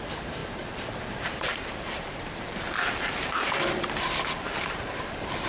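A few soft footsteps and rustling knocks from handling a camera, scattered over a steady low background hiss.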